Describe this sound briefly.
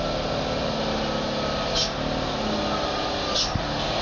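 Engine of a sand-laden diesel dump truck running at low speed as it crawls closer, growing steadily louder.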